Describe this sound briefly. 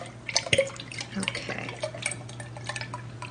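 Baby oil glugging and dripping from an upended bottle into a glass mason jar, in small irregular splashes and clicks. A steady low hum runs underneath.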